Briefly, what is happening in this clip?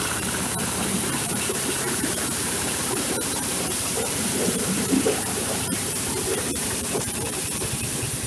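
Engine-driven corn husker-sheller running steadily. A constant hiss and mechanical din, with a fine crackle of many small clicks as the kernels are threshed out and pour from the chute.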